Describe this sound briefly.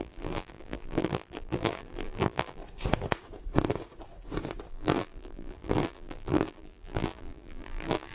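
Frozen shaved ice being bitten and chewed close to a clip-on microphone.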